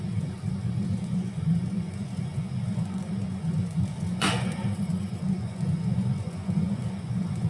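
Steady low background hum picked up by a video-call microphone, with a single sharp click about four seconds in.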